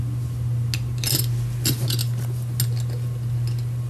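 Small brass jewelry pieces (a horse stamping, a wire loop and a filigree heart pendant) clicking and tapping against each other as fingers fit them together. There are a few scattered clicks, the sharpest about one and a half seconds in, over a steady low hum.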